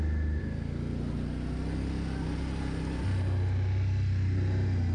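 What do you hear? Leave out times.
ATV engine running under way, its pitch rising and falling again and again as the throttle and speed change.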